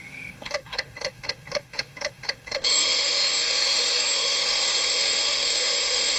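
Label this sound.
alarm clock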